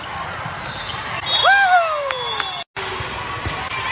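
Volleyball gym sounds: a long falling shout from a player or spectator, an abrupt cut about three seconds in, then a sharp ball-contact thud.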